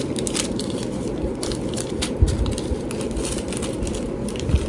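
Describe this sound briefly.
Packets of jewelry findings and beads crinkling as they are handled and sorted, with many light clicks and a few louder knocks.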